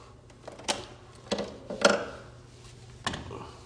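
A few sharp clicks and knocks, about one a second and loudest around two seconds in, as an angle grinder's power plug is pushed into a socket and its cord is handled; the grinder motor is not running.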